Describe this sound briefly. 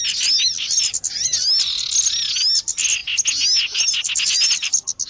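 Bird-lure recording of many small wild birds calling at once: a dense, loud chorus of rapid high chirps and twitters that runs on without a break.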